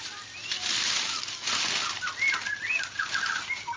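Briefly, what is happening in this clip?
Rustling of leafy bushes, dry leaves and a plastic bag as a person pushes through undergrowth and lifts a bagged jackfruit.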